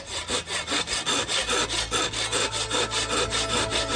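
Freshly sharpened Japanese ryoba pull saw cutting through a wooden board in quick, even strokes, several a second, cutting fast with its new edge.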